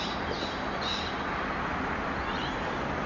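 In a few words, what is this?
birds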